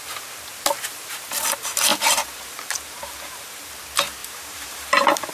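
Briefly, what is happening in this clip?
Scattered sharp knocks and clinks of food being prepared by hand, with a cleaver and raw chicken pieces handled on a wooden table and a stainless steel tray, and short bouts of rustling and scraping between them.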